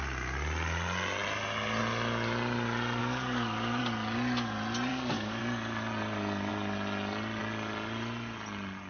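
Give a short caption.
Land Rover Defender 300Tdi's 2.5-litre four-cylinder turbo-diesel engine pulling hard under load up a steep dirt slope.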